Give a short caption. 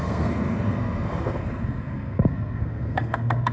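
A vehicle engine running with a low hum.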